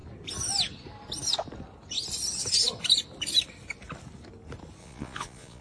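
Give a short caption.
Baby rhesus macaques giving a string of short, high-pitched coos and squeaks that rise and fall in pitch.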